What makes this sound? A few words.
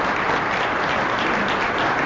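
applause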